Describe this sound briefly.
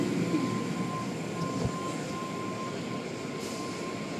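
Automatic tunnel car wash running: a steady rush of spraying water and cloth brushes over machinery. A thin, steady whine holds through most of it with short breaks, and a few brief swishes stand out.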